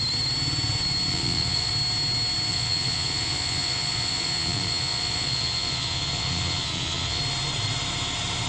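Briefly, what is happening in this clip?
Power drill running at speed with a large hole saw spinning freely in the air, a steady high-pitched motor whine.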